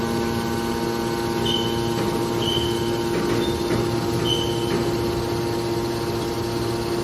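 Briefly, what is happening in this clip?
TCM hydraulic metal baler running, its hydraulic pump and motor giving a steady hum as the cylinders swing the lid cover closed.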